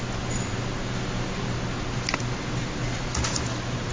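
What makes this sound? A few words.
computer keyboard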